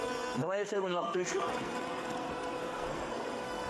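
A steady hum and hiss with a few faint constant tones, continuing evenly once a short spoken phrase ends about one and a half seconds in.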